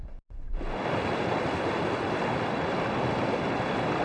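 Heavy rain pouring, a steady dense hiss that starts just under a second in and holds at an even level.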